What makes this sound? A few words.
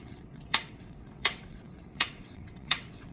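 brake adjuster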